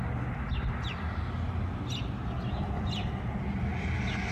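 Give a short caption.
Small birds chirping in short, scattered calls over a steady low mechanical hum.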